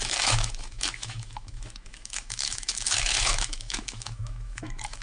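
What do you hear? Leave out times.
Foil wrappers of Upper Deck Series 1 hockey card packs being torn open and crinkled by hand, one pack after another.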